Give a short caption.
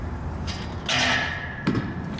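Freestyle scooter grinding on a metal handrail.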